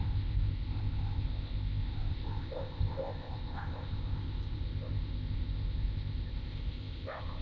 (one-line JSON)
{"title": "Wenhua Rd., Nangan Township - Next to the reservoir", "date": "2014-10-14 17:35:00", "description": "Next to the reservoir, Traffic Sound, Birdsong, Dogs barking", "latitude": "26.15", "longitude": "119.94", "altitude": "28", "timezone": "Asia/Taipei"}